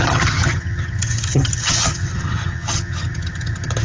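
Light rustling and crinkling of an opened Hot Wheels cardboard blister card and its clear plastic bubble being handled, with a tap at the start and a soft thump about one and a half seconds in.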